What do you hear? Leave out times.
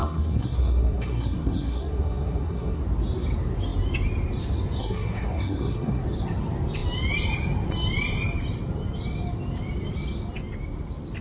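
Songbirds calling: repeated short, high chirps, some with quick gliding notes.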